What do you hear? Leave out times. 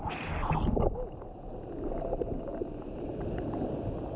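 Rushing water and splashing at a waterfall pool.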